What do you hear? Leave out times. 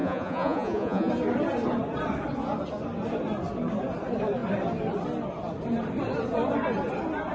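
Crowd chatter: many people talking over one another without a break, inside a crowded hall.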